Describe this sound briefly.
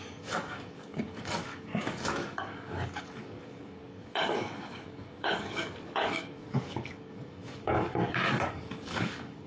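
Kitchen knives chopping boiled potato and green onions on wooden cutting boards.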